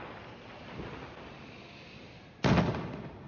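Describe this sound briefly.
Aerial firework shells bursting overhead.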